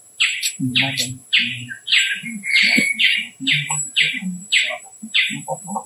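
A rapid series of short high chirps, about three a second, repeated steadily for several seconds, with fainter low sounds underneath.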